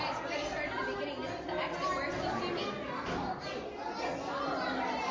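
Indistinct chatter of many overlapping voices in a large indoor hall, steady throughout.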